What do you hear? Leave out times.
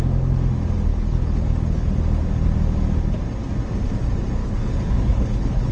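Single-engine Cessna's piston engine and propeller droning steadily, heard inside the cockpit.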